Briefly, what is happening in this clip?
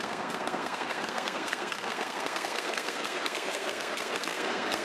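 A string of firecrackers going off in a rapid, unbroken crackle of small bangs.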